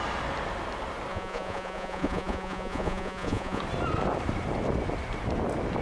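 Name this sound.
wind noise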